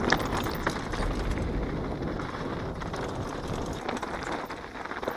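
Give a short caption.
Downhill mountain bike riding fast down a dirt and rock trail: steady tyre roar on the loose dirt and the bike's rattle.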